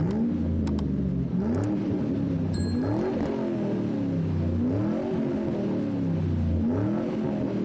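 Car engine revving up and back down over and over, about every two seconds, with a few short clicks in the first three seconds.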